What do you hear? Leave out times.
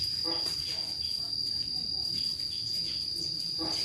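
Insects droning steadily at one unchanging high pitch, with scattered soft clicks and rustles.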